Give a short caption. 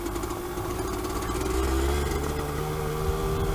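Yamaha DT125 YPVS two-stroke single-cylinder engine running under way at a steady level.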